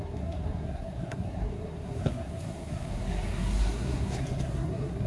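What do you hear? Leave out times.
A vehicle driving, heard from inside the cabin: a steady low engine and road rumble.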